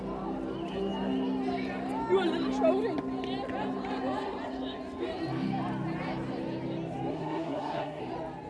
Teenagers being teenagers. Sometimes playing the tuning fork sculptures, which are a sound installation in the big square.
29 September 2022, 19:07